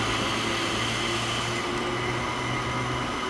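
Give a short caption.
1905 BC Electric interurban car running along the track, with a steady high-pitched whine over a continuous running noise.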